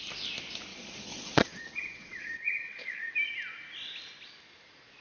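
Birds calling: a run of short whistled notes, several sliding down in pitch, in the second half. Before them a rustle and one sharp click about one and a half seconds in, the loudest sound.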